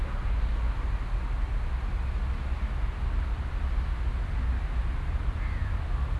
Gruia, Klausenburg, Rumänien - Cluj, Fortress Hill project, emotion tube 2
At the temporary sound park exhibition with installation works of students as part of the Fortress Hill project. Here the sound of screams created with the students during the workshop and then arranged for the installation coming out of concrete tube at the park. In the break beween the screams and in the background traffic, birds and city noise.
Soundmap Fortress Hill//: Cetatuia - topographic field recordings, sound art installations and social ambiences
Cluj-Napoca, Romania, 29 May 2014